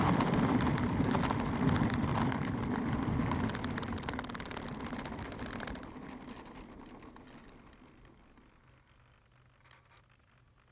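Penguin FPV model airplane's landing rollout on asphalt: a crackling, rattling noise of the airframe running over the rough surface, dying away over several seconds as the plane slows to a stop.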